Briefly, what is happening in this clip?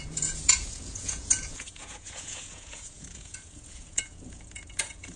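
Small metal pieces hanging on thin wire clink and tap against a drinking glass as they are dipped into water, with scattered handling clicks.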